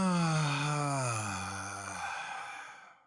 Sound effects > Human sounds and actions
Man- Sigh, weary exhalation 2
A man's weary sigh.
a, boyfriend, few, lending, me, recordings, voice